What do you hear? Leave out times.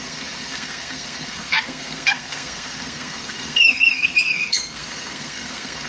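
Parrot whistling: two short rising chirps.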